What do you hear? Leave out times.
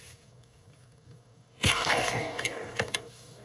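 Gamo Magnum Gen 2 .22 break-barrel air rifle.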